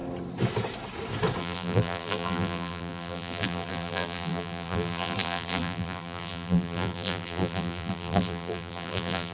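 A boat's steady engine hum cuts off about half a second in. It gives way to irregular knocks, rattles and rustling of gear being handled on a fishing boat deck.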